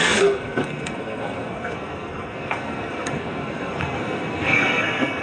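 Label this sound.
electric motor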